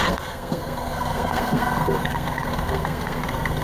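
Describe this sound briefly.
A car engine idling steadily, heard from inside the cabin, with a few sharp knocks.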